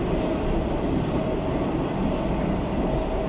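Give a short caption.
Moscow Metro 81-760/761 train running at speed between stations, heard from inside the passenger car: a steady rumble of wheels and running gear, with a few faint clicks.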